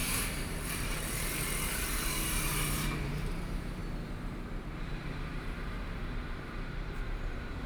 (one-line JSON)
{"title": "Linsen N. Rd., Taipei City - walking on the Road", "date": "2014-04-03 11:09:00", "description": "walking on the Road, Construction Sound, Traffic Sound, Walking towards the north direction", "latitude": "25.05", "longitude": "121.52", "altitude": "18", "timezone": "Asia/Taipei"}